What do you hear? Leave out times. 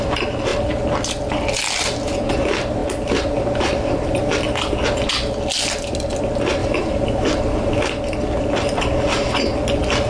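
Close-miked chewing and biting of crunchy hard-shell tacos: a dense run of crackling crunches and wet chewing. A steady hum runs underneath.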